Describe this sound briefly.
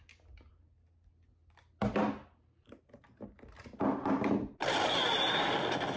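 Light clicks and knocks of a sixth-scale collectible figure and its small parts being handled.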